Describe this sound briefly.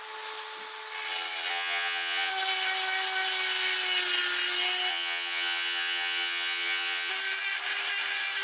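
Handheld rotary tool with a small grinding stone, its motor whining steadily as it grinds a steel knife blank.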